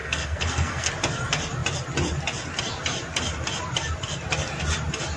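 Cheese being grated by hand on a flat metal grater: a quick, faint run of short scraping strokes, several a second.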